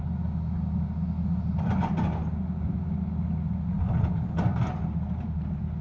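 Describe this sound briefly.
Tata Hitachi crawler excavator's diesel engine running steadily under load, with irregular metallic clanks and rattles from the machine as it moves and works the ground.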